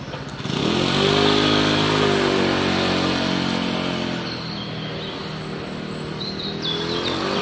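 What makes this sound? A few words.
vehicle engine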